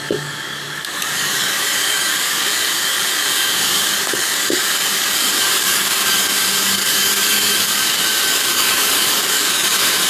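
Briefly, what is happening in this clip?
Handheld hot-air blower running steadily with a hiss and a faint whistle, heating an iPhone 6S's edge to soften the screen adhesive.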